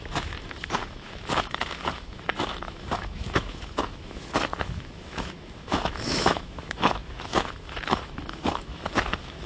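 A hiker's footsteps on a mountain trail, a quick, steady walking pace of about two to three steps a second.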